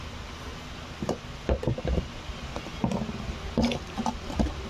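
A series of irregular light knocks and clicks as bottles and other small objects are handled and set down on a tabletop close to the microphone.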